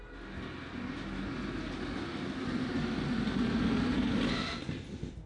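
Lego City 60098 Heavy-Haul Train locomotive and wagons running on plastic Lego track: a rattling rumble of wheels and motor that grows louder as the train comes close, then cuts off about four and a half seconds in as the train stops under the crane.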